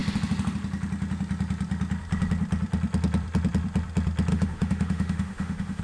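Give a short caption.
A 2019 Honda Monkey's 125 cc single-cylinder four-stroke engine running steadily with a fast, even exhaust pulse, just after starting. It breathes through an aftermarket exhaust and intake, with the ECU reflashed for them and a cam.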